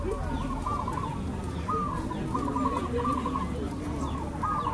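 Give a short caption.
A chorus of many caged zebra doves (perkutut) cooing at once. Their short, arching coos overlap in an unbroken stream over a steady low background noise.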